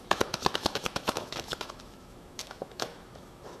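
Tarot deck shuffled by hand: a quick run of card clicks for about two seconds, then a pause broken by a couple of single clicks, and a few more clicks near the end.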